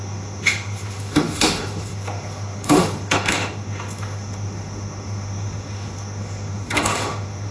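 Small plastic building blocks clicking and knocking as they are pressed together and set down on a hard tabletop: a handful of scattered clicks, the loudest about two and a half seconds in and a short cluster near the end, over a steady low hum.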